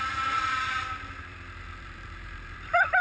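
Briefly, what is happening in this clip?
Snowmobile two-stroke engine running hard under load while ploughing through deep snow, with rough knocks and clatter from the sled.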